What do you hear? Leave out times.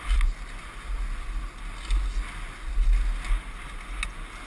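Mountain bike ridden down a dirt woodland trail, heard from a helmet camera.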